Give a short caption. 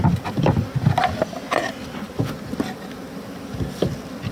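Honeybees buzzing around an open hive, with wooden cover boards being knocked and shifted into place on the hive top.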